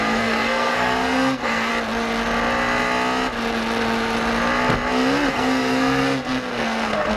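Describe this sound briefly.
BMW M3 E30 rally car's four-cylinder engine heard from inside the cabin, running hard at high revs with quick gear changes.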